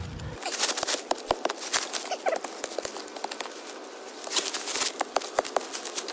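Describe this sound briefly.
A hoe chopping into soil and roots around a bamboo shoot, with dry leaves crunching and crackling underfoot. The chops come as a string of irregular clicks and crunches.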